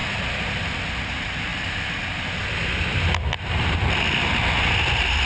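Small high-wing plane's engine droning steadily, heard from inside the cabin with rushing wind noise, while it climbs for a skydive. The rushing grows louder about three and a half seconds in, with a brief click and dropout just before.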